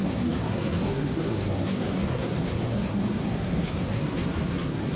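Small knife paring the peel off a lime in a spiral: faint, scratchy cutting strokes over a steady low hum.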